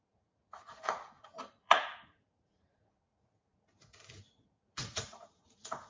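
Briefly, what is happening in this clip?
Chef's knife cutting a raw watermelon radish on a wooden chopping board: a string of irregular short knocks as the blade goes through the radish and strikes the wood.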